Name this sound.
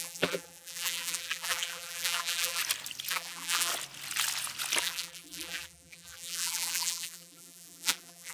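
water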